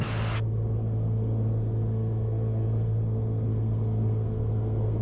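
Cessna 210's piston engine and propeller droning steadily in cruise on approach, heard in the cockpit audio; a hiss of the radio channel cuts off under half a second in.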